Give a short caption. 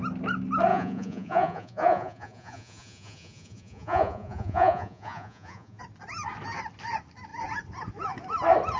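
A litter of four-week-old American bully puppies whining and yipping: short high-pitched cries, many in quick succession, in bursts with brief pauses.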